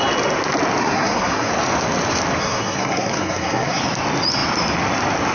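Dosa batter sizzling on a hot flat griddle: a steady hiss, with a couple of light clicks about a second in.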